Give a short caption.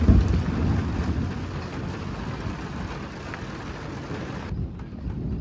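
Steady rain falling, a dense hiss of drops on the rooftop terrace.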